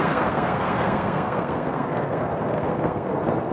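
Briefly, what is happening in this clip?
Steady rushing wind, with slight swells in strength.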